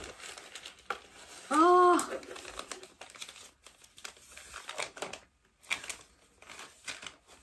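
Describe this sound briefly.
Packaging from a camera box being handled and unwrapped: irregular crinkling and rustling with small clicks.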